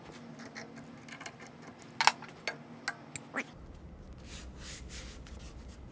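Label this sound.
straight edge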